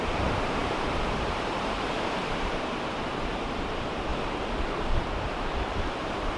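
Ocean surf breaking and washing in around the pier pilings, a steady rushing wash, with wind rumbling on the microphone at times.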